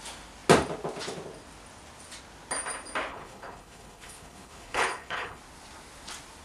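A cordless drill and screws are set down on a wooden picnic table top. There is one heavy knock about half a second in, then lighter knocks and clicks, in pairs around two and a half and four and a half seconds in.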